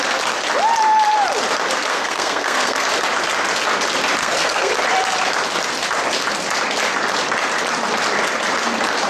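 Small audience applauding steadily by hand, with a short cheering call about half a second in and a fainter one about halfway through.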